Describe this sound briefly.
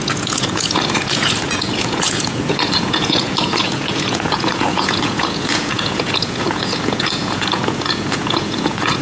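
Close-miked chewing of a meal: a continuous, irregular run of small mouth clicks and smacks, with a few sharper ones standing out.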